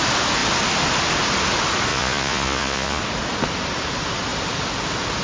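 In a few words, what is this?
waterfall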